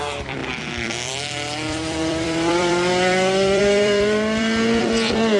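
Toyota Celica rally car's engine at high revs, accelerating away with its pitch climbing steadily for several seconds, then falling sharply near the end.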